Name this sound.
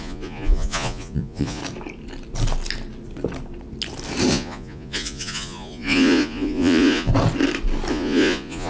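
chewing chips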